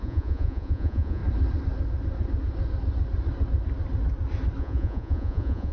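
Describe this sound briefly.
Stopped Amtrak California Zephyr train idling: a steady low rumble with a faint hum.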